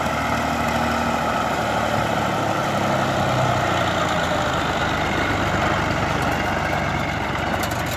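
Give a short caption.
Massey Ferguson 135 tractor engine running at a steady speed while pulling a rotary hay rake, growing louder as the tractor comes closer.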